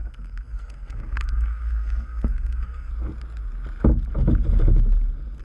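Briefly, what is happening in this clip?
Steady low rumble of wind on the microphone, with choppy sea water slapping and splashing against a kayak's hull and scattered sharp knocks.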